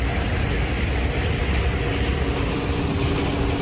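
Steady street traffic noise with a heavy low rumble, and a faint steady hum joining about halfway through.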